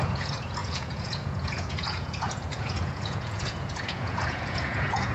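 Dog lapping water at a garden hose: a run of quick, faint, wet licks.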